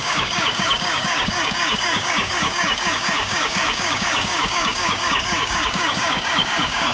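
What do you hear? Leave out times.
Old diesel tractor engine on a cold start.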